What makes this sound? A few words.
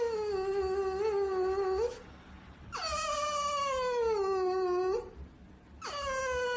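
dog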